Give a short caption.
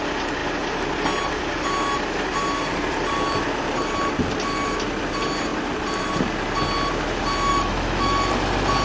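Dump truck backing up.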